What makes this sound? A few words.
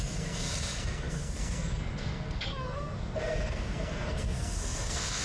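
cat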